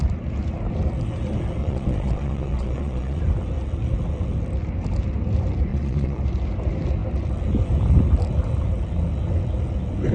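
Wind buffeting the microphone while riding a bicycle: a steady low rumble that goes on without a break.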